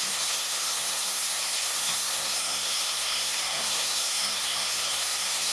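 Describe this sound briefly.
Narrow-gauge steam locomotive standing and blowing off steam.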